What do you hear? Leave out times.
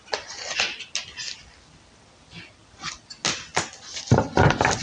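A tarot deck being shuffled by hand: quick papery flicks and slaps of cards sliding against each other, in irregular runs with short pauses.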